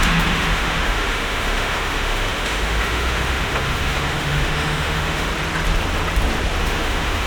berlin, sanderstraße: unter balkon - the city, the country & me: under balcony
the city, the country & me: july 17, 2012
99 facets of rain
Berlin, Germany, 5 June, 03:34